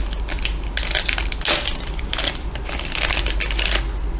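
Plastic toy packaging crinkling as it is handled: a run of short crackles with one sharper crackle about one and a half seconds in, stopping near the end.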